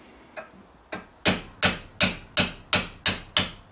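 Hammer blows on a steel punch, driving a bush into a bore. Two light taps come first, then a steady run of sharp strikes, about three a second.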